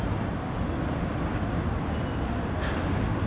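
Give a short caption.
D train of subway cars rolling slowly through the curved terminal approach tracks, giving a steady low rumble of wheels on rail.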